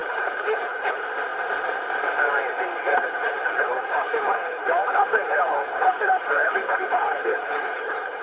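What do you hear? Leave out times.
Voices coming over a two-way radio's speaker, thin and band-limited under a constant hiss.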